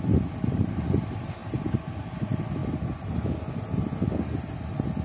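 Wind buffeting a handheld phone's microphone: a loud, uneven low rumble in gusts that cuts off suddenly near the end.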